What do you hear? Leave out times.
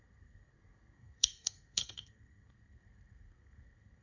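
Small painted metal parts of an old pump oiler clicking together as the lever, knob and threaded cap are fitted by hand.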